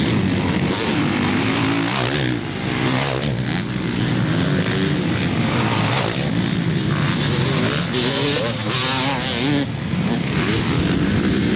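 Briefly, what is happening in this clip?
Several motocross bikes revving hard as they ride past close by, one after another, on a dirt track. The engine pitch repeatedly climbs and drops as they accelerate and change gear.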